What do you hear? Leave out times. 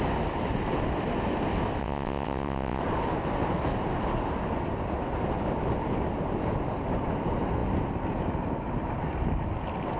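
Wind buffeting the microphone over a Yamaha BW's scooter riding along a country road.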